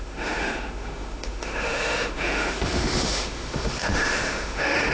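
Soft breathing and small mouth clicks from a man, picked up close by a clip-on lapel microphone, with a louder intake of breath near the end.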